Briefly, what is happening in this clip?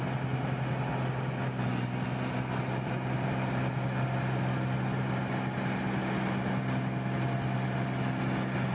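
New Holland crawler combine harvester cutting rice: its engine and threshing machinery run at a steady, constant pitch.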